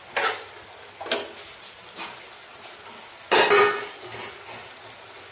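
A spatula stirring peas through thick gravy in a frying pan: a few short scrapes about a second apart, then a louder scrape and clatter against the pan a little past halfway.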